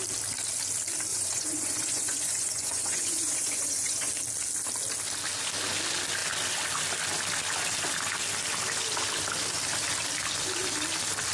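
Corn-flake-coated potato cheese balls deep-frying in hot oil: a steady, loud sizzle thick with fine crackling. It cuts off suddenly near the end.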